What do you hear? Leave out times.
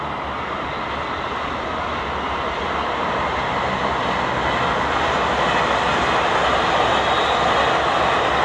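High-speed electric trains running past at speed.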